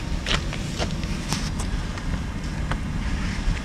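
Low, steady rumble of wind buffeting the camera microphone, with a few sharp clicks of footsteps on the platform paving.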